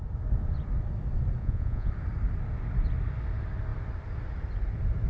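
Widebody twin-jet airliner on final approach, its engines a steady low rumble with a faint whine over it, heard in open air with an uneven low rumble from wind on the microphone.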